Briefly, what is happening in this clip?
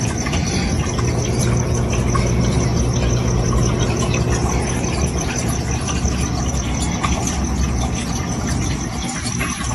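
Aquarium water circulation: water trickling and dripping over a steady low pump hum.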